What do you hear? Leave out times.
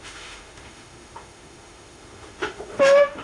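A few sharp knocks and clicks of wood and metal being handled.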